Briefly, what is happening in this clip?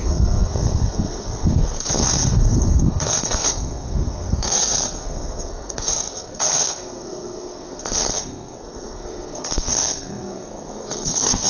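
Gasless (flux-core) MIG welder laying short weld bursts on steel tubing.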